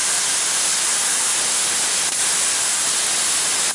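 Tenya Cut 80 plasma cutter cutting metal: a loud, steady hiss from the arc and air jet, with a couple of faint crackles.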